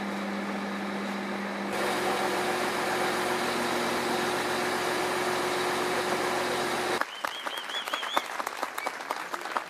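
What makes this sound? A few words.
truck engine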